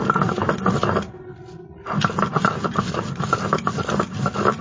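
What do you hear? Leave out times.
Stone roller (nora) rubbed back and forth on a wet flat grinding stone (sil) as mustard, coconut and chilli are ground into a paste.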